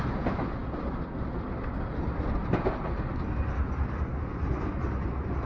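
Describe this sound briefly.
A freight train rolling along, heard from aboard: a steady loud rumble of steel wheels on rail with scattered sharp clanks and clacks.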